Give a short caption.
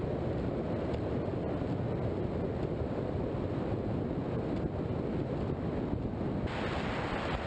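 High-performance powerboat running at speed: a loud, steady rush of wind buffeting the microphone and water spray off the hull.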